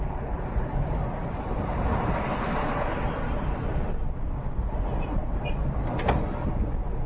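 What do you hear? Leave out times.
Steady road and tyre noise with engine rumble from a car driving at highway speed, heard from inside the cabin.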